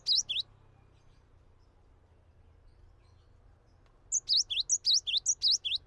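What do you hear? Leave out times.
Cinereous tit (gelatik batu) singing.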